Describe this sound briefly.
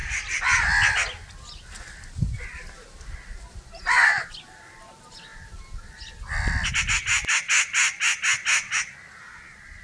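House crow calling.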